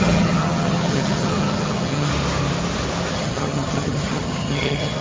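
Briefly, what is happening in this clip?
Cloth duster rubbing marker off a whiteboard.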